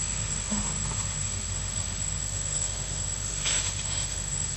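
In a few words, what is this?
animal call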